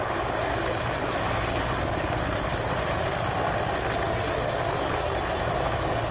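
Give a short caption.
Helicopter in flight: steady rotor and turbine noise that neither starts nor stops.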